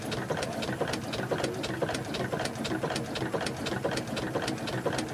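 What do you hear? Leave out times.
Burrell Gold Medal steam tractor's engine running.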